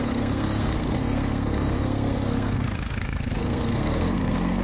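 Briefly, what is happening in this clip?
ATV engine running while riding, its pitch rising and falling with the throttle.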